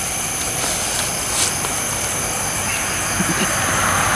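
Steady high-pitched night chorus of crickets, with one brief click about one and a half seconds in. Near the end the noise of a vehicle on the road rises as it approaches.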